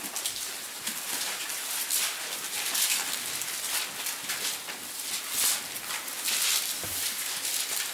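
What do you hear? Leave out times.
Bible pages rustling and flicking as they are leafed through, a run of short papery crackles, with two brief low vocal murmurs early on.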